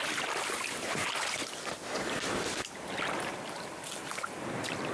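Water splashing around a small inflatable boat as a man drops into it in the shallows and pushes off with a kayak paddle. A loud splash comes right at the start, then several smaller splashes and drips from paddle strokes.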